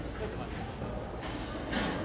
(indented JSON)
{
  "title": "nagano expy, highway restaurant",
  "date": "2010-07-25 16:27:00",
  "description": "inside a crowded highway restaurant at noon on a sunday - anouncements of the cook and waiters\ninternational city scapes and social ambiences",
  "latitude": "36.20",
  "longitude": "137.93",
  "altitude": "610",
  "timezone": "Asia/Tokyo"
}